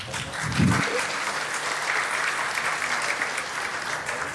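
Audience applauding, the clapping building up in the first second, holding steady, then thinning out near the end. A short voice sounds about a second in.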